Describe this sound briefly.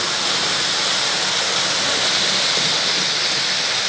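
Märklin H0 model trains running on metal M-track, a steady rushing rolling noise that swells and eases slightly.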